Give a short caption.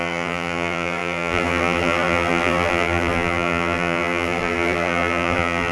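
Kawasaki Brute Force ATV engine running steadily while riding a gravel trail.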